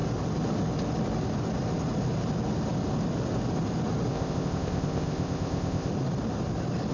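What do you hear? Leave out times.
Steady cabin drone of a Boeing 717 climbing after takeoff: its two rear-mounted Rolls-Royce BR715 turbofans and the rush of air over the fuselage, heard from inside the passenger cabin.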